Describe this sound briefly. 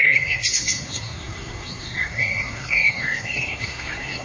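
Songbirds chirping and singing: many short whistled notes sliding up and down in pitch, overlapping.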